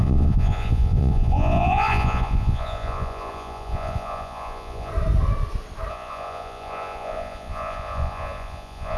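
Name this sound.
dog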